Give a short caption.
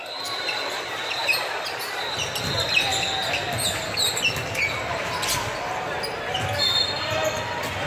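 Indoor basketball game in a large, echoing gym: a ball bouncing on the hardwood court and players and spectators talking and calling out, with a few short high squeaks.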